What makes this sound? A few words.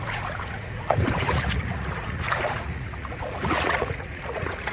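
footsteps in water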